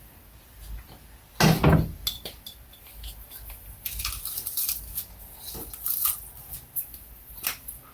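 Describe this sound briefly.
Red plastic garlic press being squeezed hard, its handles clicking, with scattered knocks and taps on the cutting board.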